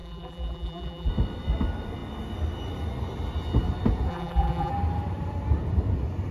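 Hiroden 1000-series Green Mover LEX low-floor tram passing slowly on street track, with a steady rumble and several wheel knocks over the rail joints. High steady whining tones run through it, and a brief rising whine comes about four and a half seconds in.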